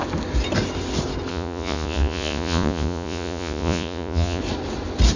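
Handling noise: a glove and fabric rubbing and scraping as a compression tester hose is threaded by hand into a spark plug hole, with scattered small clicks and one short thump near the end.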